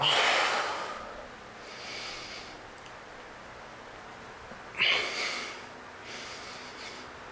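A person breathing heavily: two loud, sudden exhales about five seconds apart, each fading over about a second, with quieter breaths in between.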